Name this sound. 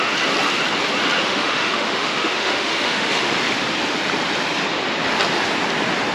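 surf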